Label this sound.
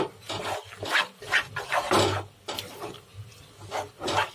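spatula stirring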